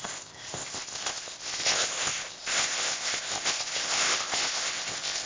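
White tissue wrapping paper crinkling and rustling as a small gift is pulled out of it, with a busier, louder stretch of crackling from about one and a half seconds in.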